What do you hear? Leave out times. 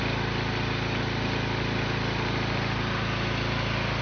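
Lawn mower engine running steadily.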